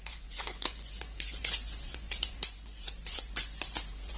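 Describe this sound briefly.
A deck of tarot cards being shuffled by hand, with quick, irregular clicks and flicks of cards against each other.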